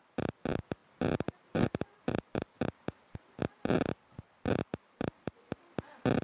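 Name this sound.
plastic bag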